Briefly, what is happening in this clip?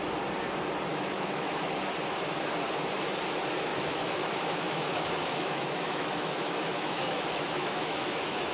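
Waste segregation machine with an inclined cleated conveyor belt running: a loud, steady mechanical din with an even hum underneath.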